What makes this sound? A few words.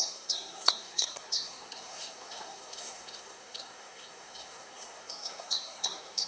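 songbird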